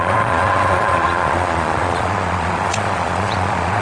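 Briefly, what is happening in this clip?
Distant rumble of an approaching train mixed with street traffic.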